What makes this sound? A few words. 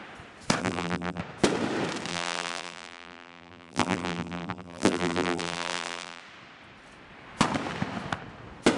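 fireworks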